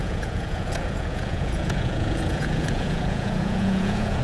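Motorcycle engine running at low speed under a heavy low rumble, with a brief rise in engine pitch near the end.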